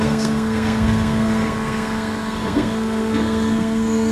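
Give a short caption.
Small electric water pumps in a working scale model of a dam, giving a steady hum with a low tone and higher overtones.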